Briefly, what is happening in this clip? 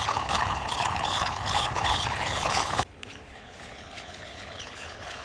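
Plastic wheels of a toy scooter rolling along a rough concrete wall as it is pushed by hand, a continuous gritty rolling noise.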